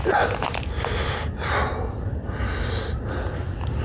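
A short, sharp breath just after the start, followed by a couple of small clicks. Then a faint steady background hiss.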